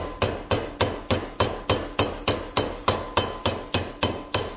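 Soft-faced mallet striking an annealed copper disc over a forming tool held in a vise, flanging a boiler end plate with glancing blows. The blows are even, about three a second, each with a short ring.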